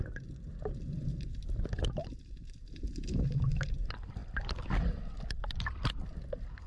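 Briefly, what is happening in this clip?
Water noise picked up by a diving camera in the sea. It is dull and muffled underwater.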